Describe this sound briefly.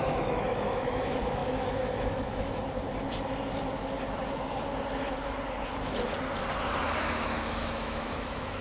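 Road traffic passing close by: about four vehicles go by in turn.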